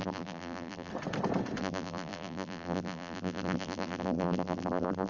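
Spinning reel being cranked against a hooked fish, with a rapid run of clicks.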